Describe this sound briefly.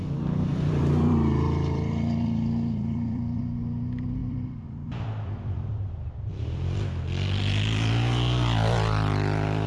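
Rally car engine on a sand stage, coming closer and passing at speed. Its pitch climbs and drops several times as it changes gear.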